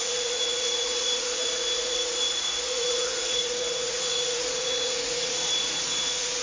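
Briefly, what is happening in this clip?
Air blower running steadily, blowing dust off a wall before painting: a constant rush of air over a steady motor whine.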